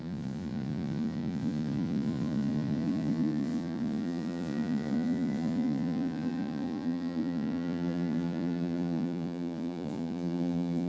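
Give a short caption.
SNCB AM80 electric multiple unit pulling out of a platform and accelerating past, the running noise growing steadily louder.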